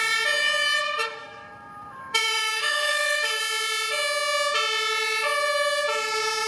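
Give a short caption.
Fire engines' German two-tone sirens (Martinshorn), alternating steadily between a low and a high note.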